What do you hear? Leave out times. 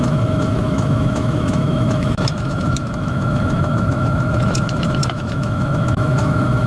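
Machine tool running steadily: a motor hum with a steady whine over a low rumble, with light ticks now and then.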